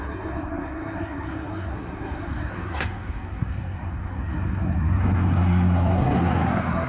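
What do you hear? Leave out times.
A 7 iron strikes a golf ball off a hitting mat.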